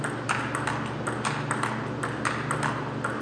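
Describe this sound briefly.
Table tennis ball clicking rapidly and continuously off paddles and table in rally play, over a steady low hum.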